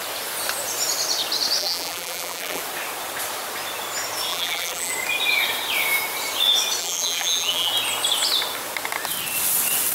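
Woodland birds singing: many short whistled phrases and trills, one after another, over a faint steady hiss. A few soft clicks and a rustle come near the end.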